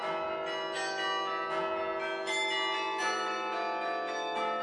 Les Pinces, Pl. de la République, Tourcoing, France - Église St-Christophe - Tourcoing - Carillon
Église St-Christophe - Tourcoing
Carillon
Maitre carillonneur : Mr Michel Goddefroy